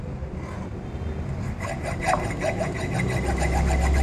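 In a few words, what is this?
metal file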